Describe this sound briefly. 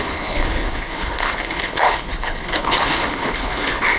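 Building stones being handled and sorted for a rubble stone wall: scattered clacks and knocks of stone on stone with scraping.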